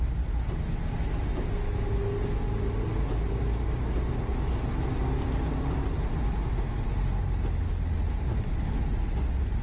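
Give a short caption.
Inside the cabin of a 2009 Subaru WRX S on a wet track, its turbocharged flat-four engine rising and falling in pitch through braking, downshifts and acceleration, over a heavy low rumble of tyre and road noise from the wet surface.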